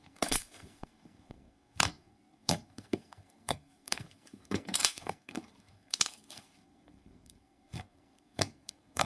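Thick white matte slime, made from dish soap, cornstarch and clay, being squeezed and kneaded by hand, giving sharp, irregular crackles and pops, a few each second.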